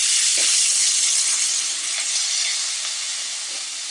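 Chopped onion sizzling as it hits hot vegetable oil and browned curry powder in a frying pan, loud at first and gradually dying down.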